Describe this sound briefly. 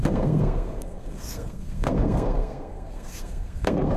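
A mallet pounding on the timber beams of a hanok frame, driving the joinery home.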